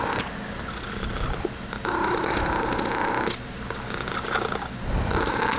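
Ragdoll cat purring softly, swelling and fading in long phases every few seconds as she breathes in and out.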